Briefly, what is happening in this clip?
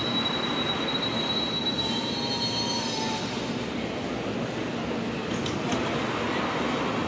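District line Underground train pulling into the station, its wheels and brakes squealing in several high steady tones over the rumble of the carriages.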